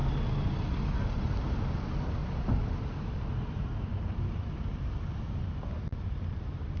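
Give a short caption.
Street traffic.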